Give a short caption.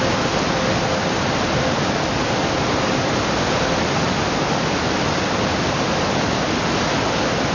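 Steady rush of white water: the Storån river at Storåfallet waterfall cascading over boulders.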